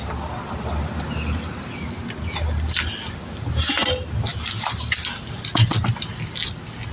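A few short knocks and scrapes as a tire and wheel is handled on a bubble wheel balancer, lifted off its cone and stood on the pavement. The loudest is a short scrape about three and a half seconds in, with another sharp knock about five and a half seconds in.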